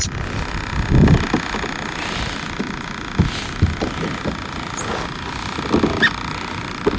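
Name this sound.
wind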